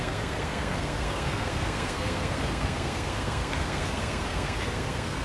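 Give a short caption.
Steady, even hiss of forest ambience, with a few faint short bird calls scattered through it.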